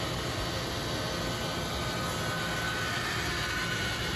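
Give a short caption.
Lincoln Town Car's V8 engine idling steadily with the hood open, heard up close at the front of the car as a smooth running hiss.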